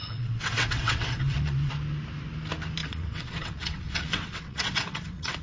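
Irregular metallic clicks and scrapes of an oil filter wrench being fitted and worked around the oil filter of a 1998 Harley-Davidson Road King, over a steady low hum.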